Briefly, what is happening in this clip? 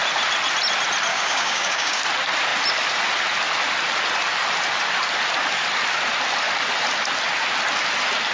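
Steady rain falling in a forest: an even hiss with a few louder single drips standing out.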